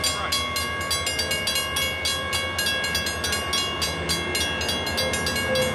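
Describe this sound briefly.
Air horn of an approaching EMD diesel locomotive sounding one long chord over the low rumble of the engines.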